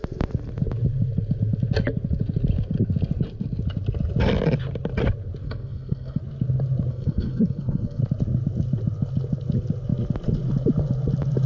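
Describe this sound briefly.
Muffled underwater sound picked up by a camera in a waterproof housing while snorkeling. A fast run of knocks and scattered clicks comes first.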